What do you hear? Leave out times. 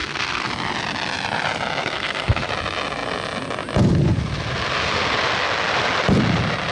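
Aerial firework shells bursting.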